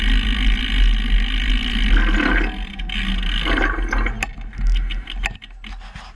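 Rolling noise and low rumble from a bicycle ridden along an indoor wooden ramp, picked up by a camera mounted on the bike. About four seconds in it drops to a quieter stretch with scattered clicks and knocks as the bike slows behind another rider.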